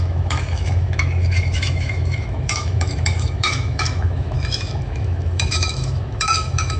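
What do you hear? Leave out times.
Metal spoon scraping and clinking against a ceramic plate in many quick, irregular strokes as mustard-and-vinegar paste is scraped off it. A steady low hum runs underneath.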